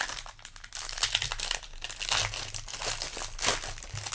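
Foil wrapper of a Magic: The Gathering booster pack crinkling and tearing as it is ripped open and peeled back by hand, a dense run of crackles.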